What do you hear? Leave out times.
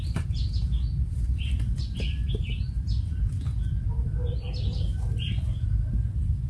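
Small birds chirping in short, frequent calls over a steady low rumble, with a few light clicks from dry sticks being handled.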